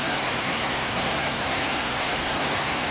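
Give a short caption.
Heavy rain pouring down steadily, a dense even hiss.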